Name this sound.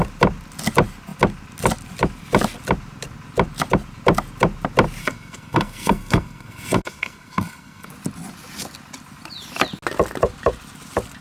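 knife chopping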